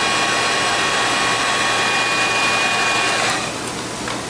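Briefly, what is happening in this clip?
Electric heat gun blowing steadily with a fan whine while it shrinks heat-shrink tubing over a wire splice.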